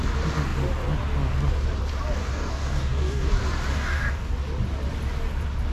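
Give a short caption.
Wind blowing on the microphone as a steady low rush, with faint voices of people in the distance.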